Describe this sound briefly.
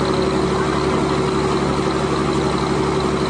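Tour boat's engine running steadily under way, a constant low hum with a few held tones.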